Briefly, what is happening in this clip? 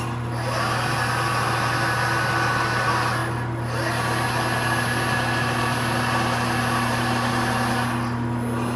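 Nachi SH200 industrial robot's servo motors whining as the arm runs through a sequence of moves.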